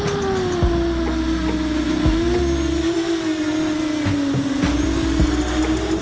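Motors and propellers of a 7-inch FPV quadcopter (1200kv DJI Mavic Pro motors) whining steadily. The pitch rises about the start as the quad pulls up from a low pass, then wavers with the throttle. Wind rumbles and buffets on the onboard camera's microphone underneath.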